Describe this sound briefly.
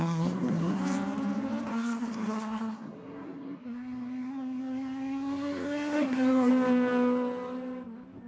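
Several STC-1600 class rallycross cars racing close together, their engines revving up and down with overlapping, crossing engine notes.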